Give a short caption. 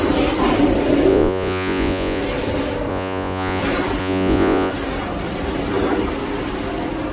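Fully automatic crystal-pendant-making machine running.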